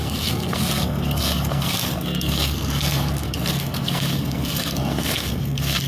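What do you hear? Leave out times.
Hands squishing and squeezing shredded cabbage through wet besan batter in a steel bowl, a run of quick wet squelches with fingers knocking and scraping on the bowl, over a low steady hum.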